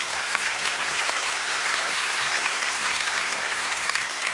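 Studio audience applauding steadily after a punchline, a dense even patter of many hands clapping.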